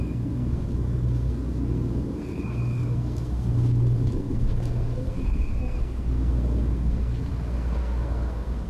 Mladinska, Maribor, Slovenia - midnight cricket, aeroplane